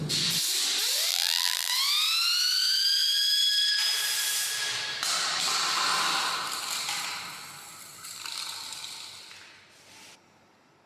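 A 3D-printed spinning UFO toy whistling like a siren: its whine glides up in pitch for a few seconds as it spins up, then holds steady over a rushing hiss. The tone cuts off about four and a half seconds in, and the hiss dies away near the end.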